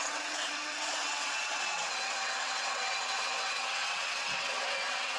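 Cordless portable band saw cutting through a piece of metal angle stock, running steadily through the cut and stopping abruptly near the end.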